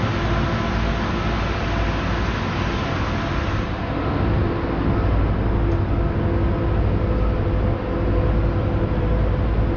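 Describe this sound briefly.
Commuter train pulling away from a station, heard from inside the carriage: a steady heavy rumble of the engine and running gear.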